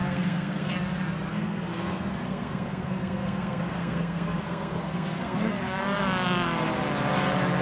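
Stock car engines running as several cars race around a dirt track, a steady drone with engine pitch rising and falling as the cars accelerate and lift. Near the end a car revs up and grows louder as it comes closer.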